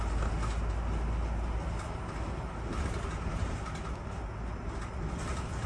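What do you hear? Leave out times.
Double-decker bus engine and drivetrain running under way, heard from the upper deck.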